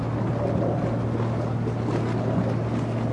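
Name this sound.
boat engine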